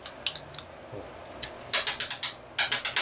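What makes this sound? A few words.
metal tools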